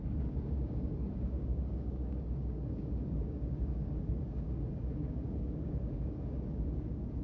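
Airliner cabin noise while the plane rolls on the ground: a steady, loud low rumble of the jet engines and the wheels on the pavement, heard from inside the passenger cabin.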